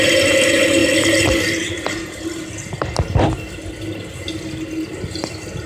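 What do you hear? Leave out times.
Toilet tank refilling through its fill valve on a 2014 Glacier Bay dual-flush toilet: a steady hiss of water with a whine.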